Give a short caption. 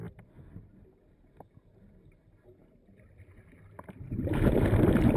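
Underwater scuba breathing.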